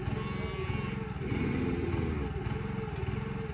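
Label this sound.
cow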